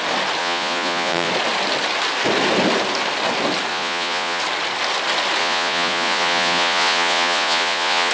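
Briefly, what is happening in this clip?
Heavy rain falling steadily, an even dense hiss of drops on the roof and paved yard.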